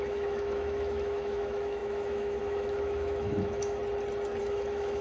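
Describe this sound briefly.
Corn-cob broth running in a steady stream from the spigot of a Ball FreshTech electric canner through a fine-mesh strainer into a measuring cup, over a steady hum.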